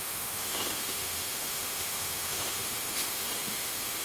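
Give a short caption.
Steam hissing steadily from a small model steam boiler's safety valve as it blows off at working pressure.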